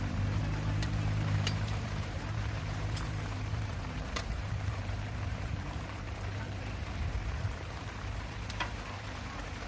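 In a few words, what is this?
pouring liquid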